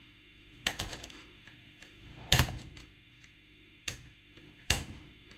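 A metal screwdriver tip clicking and scraping as it prys at a wire connector on a terminal in the base of an electric kettle. The connector may have melted onto its terminal. Four sharp clicks come about a second and a half apart, the second the loudest.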